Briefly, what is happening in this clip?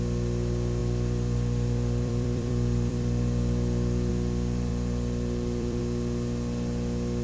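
Steady electrical mains hum with its evenly spaced overtones, over a faint background hiss.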